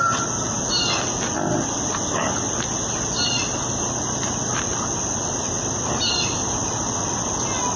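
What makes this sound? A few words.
animal call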